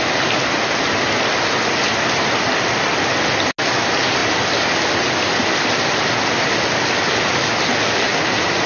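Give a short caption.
Heavy tropical rain pouring down steadily, a dense even hiss of drops on grass, ground and running surface water.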